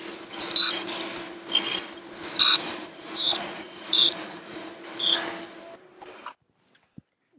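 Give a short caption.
Milling machine spindle running an end mill through purpleheart hardwood, with the table fed by hand: a steady hum under the cutter's hiss and irregular sharp bites as it chews out a pocket.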